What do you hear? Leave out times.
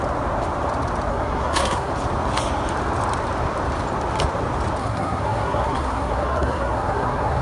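Steady outdoor background noise with a few sharp, faint clicks scattered through it.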